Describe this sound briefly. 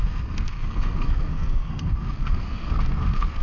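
Wind buffeting the microphone of a camera on a mountain bike riding a dirt trail, with tyre and trail rumble, a steady high hum and a few scattered clicks and rattles.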